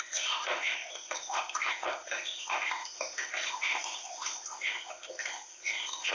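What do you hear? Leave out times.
Close, wet clicking and crackling as pieces of food are picked apart and handled by fingers, in small irregular bursts.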